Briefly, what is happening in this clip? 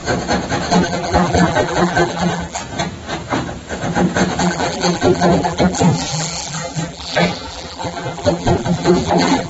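Hand chisel paring a pine frame's mitred corner joint: faint, irregular scraping strokes of the blade on wood, with a few sharper cuts.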